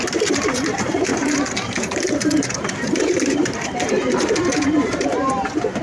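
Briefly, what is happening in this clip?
Domestic pigeons cooing, many low, wavering coos overlapping one another.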